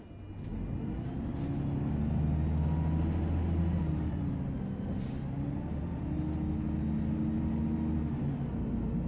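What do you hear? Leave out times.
Scania Citizen bus heard from inside the saloon.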